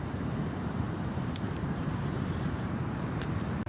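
Wind buffeting the microphone as a steady low rumble, with a few sharp crackles from a small wood fire in a portable fire pit. The noise drops out for an instant near the end.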